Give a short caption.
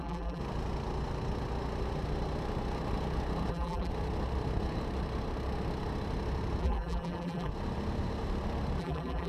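Go-kart engine running hard under racing load.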